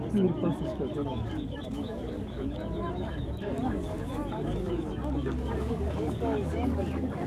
A big market takes place every Thursday in this small Indian town. Next to the cemetery instead selling animals: cows, pigs of the Indies, geese, chickens ...